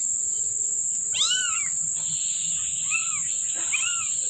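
Young kittens mewing: three short, high-pitched mews, each rising then falling, about a second and a half, three and four seconds in, the first the longest. A steady high chirring of crickets runs beneath.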